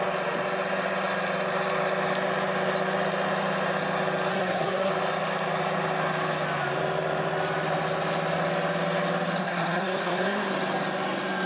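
John Deere 8330 tractor's six-cylinder diesel running steadily under load, pulling a Väderstad Carrier 625 XL disc cultivator through stubble, with a broad rushing noise from the discs working the soil.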